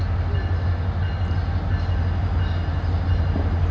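Diesel freight locomotive rolling slowly along street track, its engine giving a steady low drone.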